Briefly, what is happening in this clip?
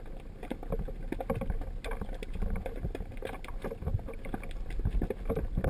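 Underwater sound picked up by a diver's camera.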